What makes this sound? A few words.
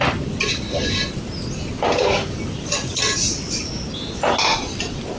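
spatula in pot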